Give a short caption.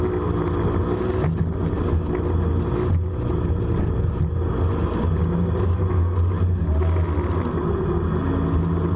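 Jet boat's engine running hard at speed, a steady loud drone whose pitch dips and rises a few times.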